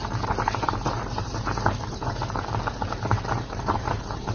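Pot of tom yum fish soup at a rolling boil: steady fast bubbling and popping over a low, steady hum.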